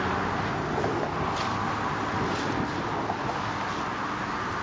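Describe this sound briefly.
Steady engine and traffic noise.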